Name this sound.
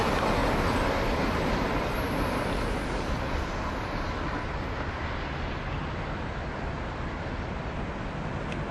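passenger train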